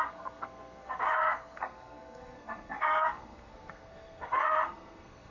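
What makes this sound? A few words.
chicken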